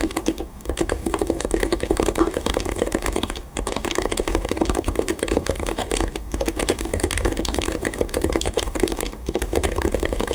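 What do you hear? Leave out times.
Fast, continuous typing on a Heavy-9 keyboard with Topre-style rubber-dome switches (Deskey sliders and BKE-style domes on a stainless steel plate).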